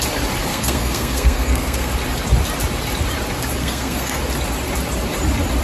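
Rain hitting a car's windshield and roof, heard inside the cabin of the moving car, over a steady low rumble of tyres on wet freeway pavement, with faint scattered ticks of drops on the glass.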